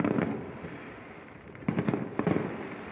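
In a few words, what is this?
fireworks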